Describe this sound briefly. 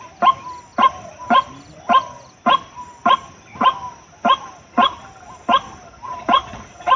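White-breasted waterhen (dahuk) calling.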